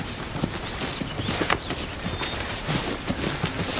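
Footsteps of several people hurrying over a forest floor through undergrowth, an irregular run of steps.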